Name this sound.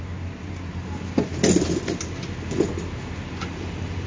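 clicks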